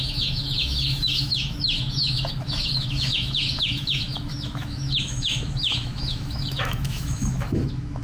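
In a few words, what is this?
chirping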